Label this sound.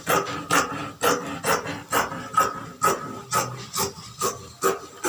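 chalk on fabric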